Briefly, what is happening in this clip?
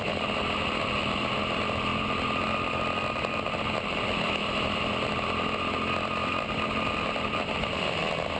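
Quarter midget race car's small single-cylinder engine running hard and close, heard from a camera mounted on the car. Its pitch rises and falls a little as the car goes round the track.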